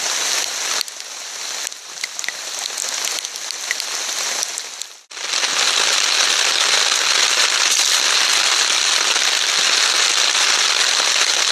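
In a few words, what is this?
rain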